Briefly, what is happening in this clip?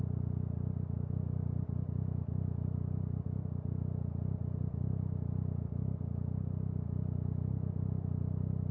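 Yamaha MT-09's three-cylinder engine idling steadily through an Akrapovic aftermarket exhaust, the bike standing still.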